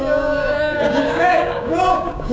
In the night. The sound of a group of young people strolling by singing and shouting enjoying themselves. A car passing by.
international city scapes - topographic field recordings and social ambiences